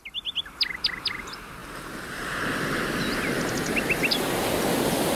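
Birds chirping over surf breaking on a beach. There is a quick run of chirps in the first second and a half and a few more about four seconds in, while the wash of the waves grows louder.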